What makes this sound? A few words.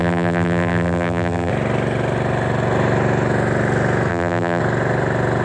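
engine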